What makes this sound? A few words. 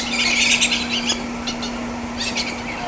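birds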